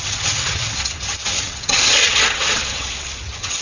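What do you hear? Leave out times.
Crisp fried maize-flake chivda rustling and crunching as a metal ladle stirs it through spice masala in a steel bowl, with light metallic clinks of the ladle on the bowl.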